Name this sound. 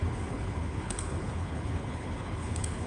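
computer mouse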